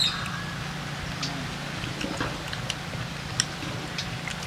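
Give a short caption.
Outdoor ambience: a steady low hum with scattered short clicks and faint high chirps.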